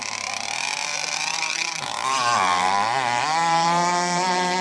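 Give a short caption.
Radio-controlled racing powerboat's engine running steadily.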